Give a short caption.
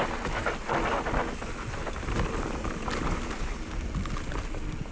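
Specialized Turbo Levo e-mountain bike riding down a loose, dusty dirt trail: tyres crunching over dirt and gravel, with a steady stream of small knocks and rattles from the bike. Wind buffets the camera microphone as a low rumble underneath.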